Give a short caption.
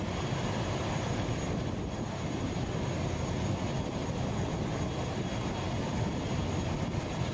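Steady turbine whine and rush from a parked ATR 72-600 turboprop with an engine running at ground idle, thin high whistling tones held over a continuous roar.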